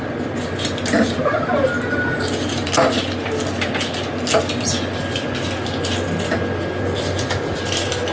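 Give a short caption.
Paper cupcake liners being pulled apart and set into metal muffin pans: faint scattered rustles and light clicks.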